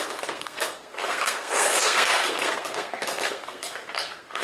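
Crinkly snack bag rustling and crackling as it is cut open with scissors, with short snips among the crinkles. It is loudest about two seconds in.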